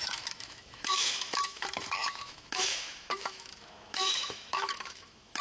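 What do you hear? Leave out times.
A .177 Gamo P-25 CO2 blowback pellet pistol firing in quick succession, with pellets striking tin cans that ring with a short metallic clang after each hit.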